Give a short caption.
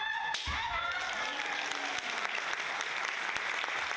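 Kendo bout.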